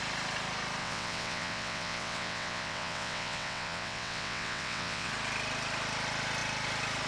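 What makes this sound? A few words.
lawn mower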